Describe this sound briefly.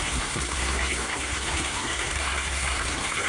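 Fountain jets splashing steadily into a round stone basin, several thin arching streams falling onto the water.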